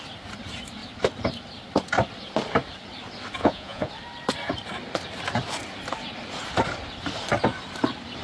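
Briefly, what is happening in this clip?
Irregular hollow knocks of wooden poles and branches being laid and shifted against each other on a log rack, coming in short clusters.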